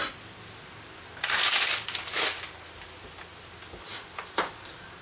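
Kitchen handling sounds: lemons and a knife knocking against a plastic cutting board, with a short noisy rustle or scrape about a second in and a sharp knock about four seconds in.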